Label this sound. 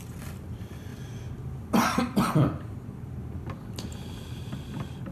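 cough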